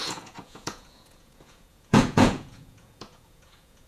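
Rubber mallet striking a hinge pin on a wooden Singer sewing machine carry case, tapping the pin down to seat it flush. Two sharp blows about two seconds in, a quarter-second apart, and a third at the end.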